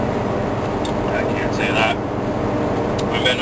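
Steady engine and road drone heard from inside a semi-truck cab while it drives along, with a few brief bits of a man's voice.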